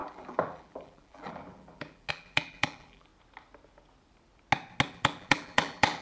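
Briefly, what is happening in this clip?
Small hammer tapping a knurled pin into a KitchenAid stand mixer's gear housing until it sits flush, with no proper drift to hand. Sharp taps come in groups.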